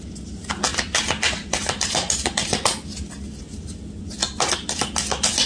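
A deck of oracle cards being shuffled by hand: a quick run of soft, papery clicks, a pause of about a second and a half, then a second run near the end.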